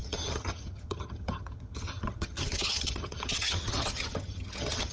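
Protective plastic wrap being torn and peeled off a cardboard box, crinkling and tearing, with the loudest rip about three and a half seconds in.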